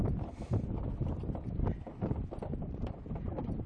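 Hoofbeats of a walking horse on a snow-covered track, with wind buffeting the microphone.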